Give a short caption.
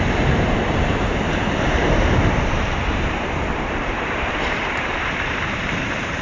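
Black Sea surf washing onto a pebble beach, a steady rush that swells and eases, with wind on the microphone.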